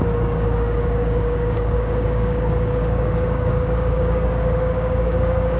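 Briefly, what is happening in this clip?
Riding inside a CNG auto-rickshaw: its small engine running steadily with a low road rumble.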